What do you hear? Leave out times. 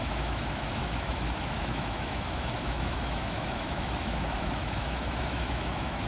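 Shallow stream water rushing and splashing steadily over rocky riffles and small stone cascades, with a steady low rumble of city traffic underneath.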